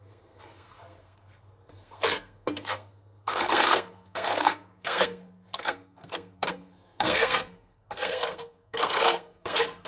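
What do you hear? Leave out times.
Steel trowel scraping and spreading cement-based tile adhesive across the back of a ceramic tile, in many short rasping strokes that come in clusters with brief pauses.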